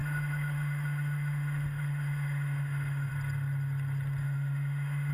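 Road-racing motorcycle engine running at steady revs, its pitch holding level, with wind noise on the onboard camera.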